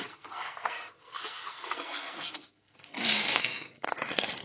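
Handling noise: rustling and scraping against the plastic kitten carrier and its wire door, in two irregular stretches with a short pause about three seconds in.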